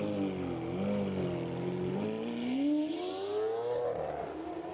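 Lamborghini Aventador's V12 engine revving, its pitch wavering with throttle blips, then rising steadily as the car accelerates away from about two seconds in. The sound fades near the end as the car pulls off.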